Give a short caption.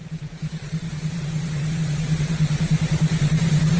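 A low, fast-fluttering hum like an idling engine, fading in from silence and growing steadily louder, with a hiss rising beneath it.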